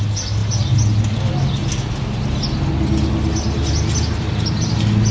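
Outdoor ambience: small birds chirping in many short, high calls over a steady low hum.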